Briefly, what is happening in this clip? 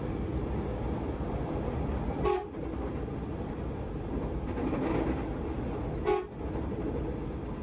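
Electric commuter train heard from inside the carriage while running at speed: a steady rumble of wheels on rail.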